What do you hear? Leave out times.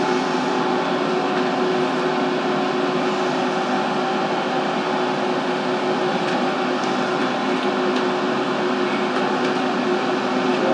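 Steady machine hum and whir with several constant tones, unchanging throughout, from running projection-booth equipment.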